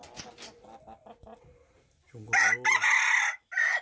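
Red junglefowl rooster crowing loudly and close by, starting a little past halfway. It is a single short crow, high-pitched, with a brief break before a clipped final note.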